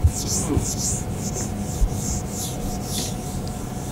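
A whiteboard eraser wiping the board in faint, repeated hissing strokes that die away near the end.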